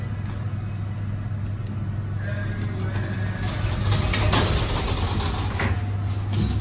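Cargo lift car: a steady low hum inside the car, with its doors sliding shut in a louder noisy rush about halfway through, followed by a couple of sharp clicks from the lift mechanism.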